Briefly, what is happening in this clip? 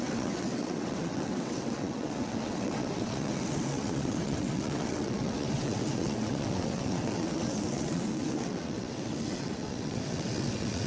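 Freight cars of a manifest freight train rolling past at speed, making a steady rumble and rush of steel wheels on rail.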